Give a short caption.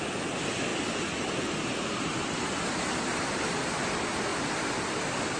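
Steady, loud rush of a muddy flash-flood torrent pouring down a channel.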